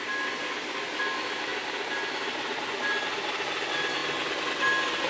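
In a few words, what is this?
model train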